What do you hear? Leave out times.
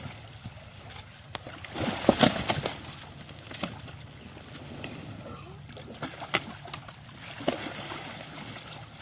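Muddy water sloshing and splashing around an Asian elephant wading in a pond, with a few louder splashes.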